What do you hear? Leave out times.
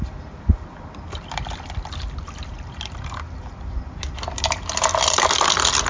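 Water splashing and pouring as tumbled CRT glass pieces are scooped out of a tub of grey slurry with a small container, with the glass pieces clinking.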